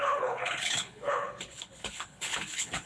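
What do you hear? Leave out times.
A dog barking and whimpering in short calls repeated all through, with scattered sharp clicks and knocks.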